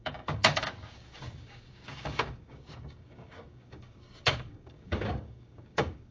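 Refrigerator platter shelf glass being set and pushed into its plastic frame: a scatter of light clicks and taps of glass on plastic, the sharpest about half a second in.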